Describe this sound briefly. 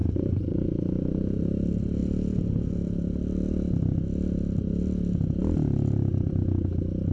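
Kawasaki KLX 150 G dirt bike's single-cylinder four-stroke engine running under way on a rough trail.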